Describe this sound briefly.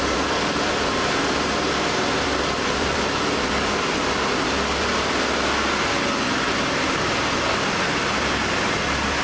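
B-17 bomber's Wright R-1820 Cyclone radial engines running, a loud steady drone with a low throbbing rumble heard from inside the fuselage.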